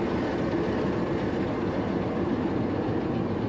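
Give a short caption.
General Electric GEU-20 diesel-electric locomotive, No. 4557, idling with a steady, dense engine rumble.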